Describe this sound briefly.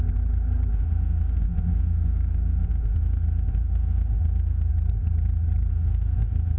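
Chevy Camaro SS's LS V8, fitted with long-tube headers and an SLP Loudmouth exhaust, running steadily under light throttle at low rolling speed, a deep even rumble with no hard revving.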